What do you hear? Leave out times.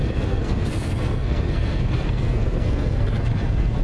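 Doublestack intermodal well cars rolling past at about 25 mph: a steady rumble and clatter of steel wheels on the rails.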